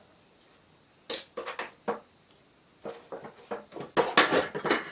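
Metal shroud of a Robland X-31 jointer's cutterhead assembly clanking and rattling as it is worked loose and lifted off. A few separate clicks come about a second in, then dense metallic rattling for the last three seconds.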